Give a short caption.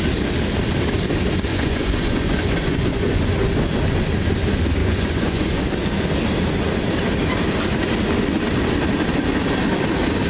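Freight cars of a CSX train, covered hoppers and tank cars, rolling past with their steel wheels running steadily on the rails.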